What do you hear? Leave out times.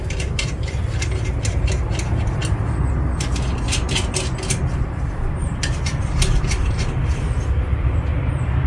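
Scattered light metallic clicks and clinks of washers and nuts being handled and fitted onto the case studs of a VW Type 1 engine.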